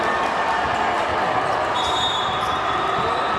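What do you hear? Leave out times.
Basketball game sound in a gymnasium: a ball bouncing on the court floor amid a steady murmur of voices, with two short high squeaks.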